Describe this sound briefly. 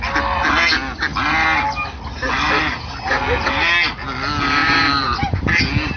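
A large mixed flock of domestic waterfowl calling nonstop, with many overlapping quacks and honks.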